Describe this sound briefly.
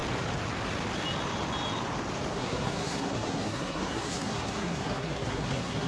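Steady rush of wind across the microphone of a camera on a moving motorcycle, with the motorcycle's engine and road noise underneath.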